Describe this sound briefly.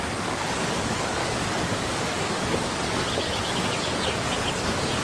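Tall waterfall pouring into its plunge pool: a steady, even rush of falling water.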